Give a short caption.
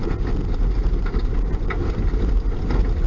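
Toyota Tacoma pickup driving across a muddy field, its engine and tyre noise a steady, loud rumble heard from inside the cab.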